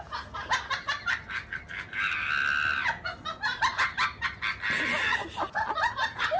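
Rapid high-pitched squeals and laughter-like bursts, with one longer held squeal about two seconds in.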